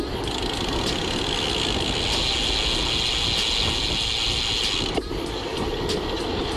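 Steady wind and road noise from a bicycle ride at speed, a constant rush heaviest in the low end, with a few faint clicks.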